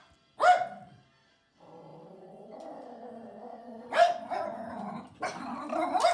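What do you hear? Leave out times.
Small Yorkshire terrier barking.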